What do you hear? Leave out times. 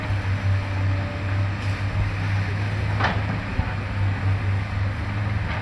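Diesel engine of a SANY hydraulic excavator running steadily as it clears brush, with a few short cracks and knocks from the bucket working through branches.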